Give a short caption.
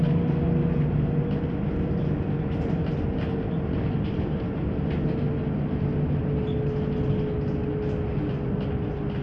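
Interior sound of a ZiU-682G-012 trolleybus under way.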